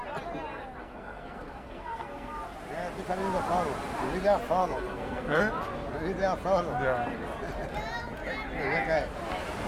Málaga, España - Antonio el espetero
Espetero is a man how stacks the sardines in a very particular way to grill the fish vertically over olive logs embers